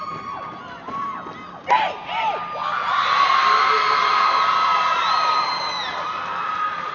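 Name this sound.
crowd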